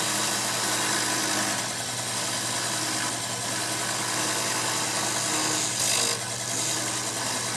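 Drill press motor running steadily with a wooden ring blank spinning in its chuck, sandpaper held against the turning wood adding a steady hiss over the motor hum. The hiss flares louder briefly about five and a half seconds in.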